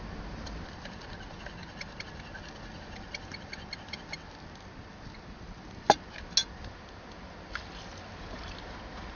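Small metal camp pot and mug being handled: a run of light ringing clinks, then two sharp metallic clanks about five and a half seconds in and a lighter tap shortly after, over a steady background hiss.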